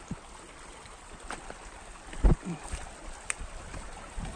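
Shallow rocky stream trickling steadily, with a few sharp knocks and one louder low thump about two seconds in.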